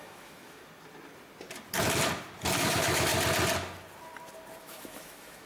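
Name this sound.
sewing machine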